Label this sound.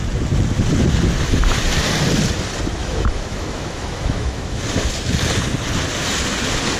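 surf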